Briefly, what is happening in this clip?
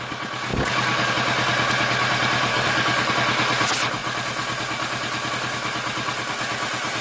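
Kawasaki Versys 650 parallel-twin engine idling.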